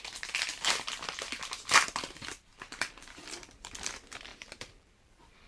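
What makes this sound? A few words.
booster pack wrapper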